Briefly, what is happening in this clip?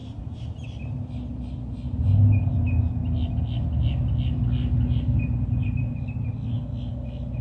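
Small birds chirping in quick repeated bursts.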